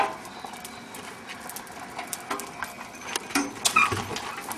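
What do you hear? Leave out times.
Open coal fire crackling, with metallic clanks as a heated steel boiler ring hanging from a crane is levered round on its stand.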